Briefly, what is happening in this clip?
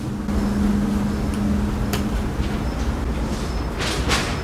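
Cardboard shoebox being cut with metal snips and its lid handled.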